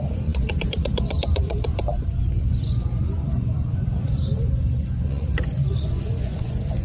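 A rapid run of about a dozen sharp chirping clicks, roughly ten a second, lasting about a second and a half, from a small animal's call. It sits over a steady low rumble, with one lone click near the end.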